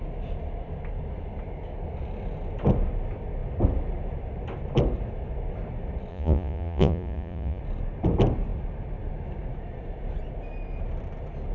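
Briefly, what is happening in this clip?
Passenger train running, heard from inside the carriage: a steady low rumble with sharp clicks of the wheels over rail joints.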